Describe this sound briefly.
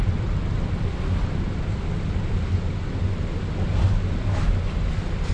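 Steady low rumble of a car driving slowly over a wet, slushy road, with wind noise on the microphone.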